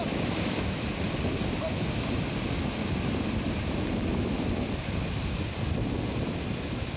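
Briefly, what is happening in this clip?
Ocean surf washing in steadily, with wind buffeting the microphone in a loud low rumble.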